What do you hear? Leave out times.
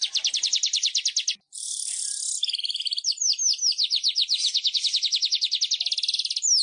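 Weaver (burung manyar) singing.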